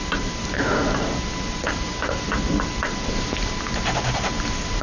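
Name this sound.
wooden ruler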